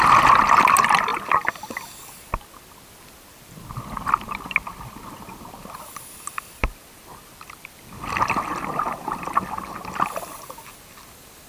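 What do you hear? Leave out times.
Scuba diver breathing on a regulator underwater.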